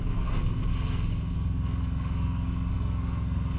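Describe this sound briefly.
Engine on a fishing boat running at a steady drone.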